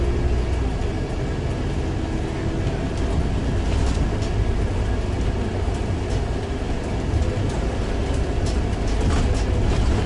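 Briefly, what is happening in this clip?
Scania OmniLink three-axle bogie bus with a biodiesel engine driving, heard from on board.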